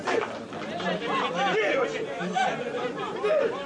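Voices calling out and chattering across an outdoor football pitch, with one sharp knock just after the start.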